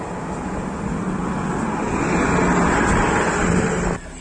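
Vehicle engine noise swelling steadily louder for about four seconds, then cut off abruptly near the end.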